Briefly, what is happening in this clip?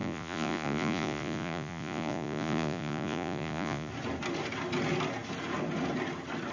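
Palm-sugar syrup boiling in a pan: a steady bubbling with many small pops.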